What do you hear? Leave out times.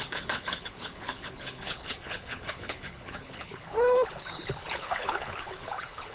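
Young beaver gnawing on a stick with its incisors.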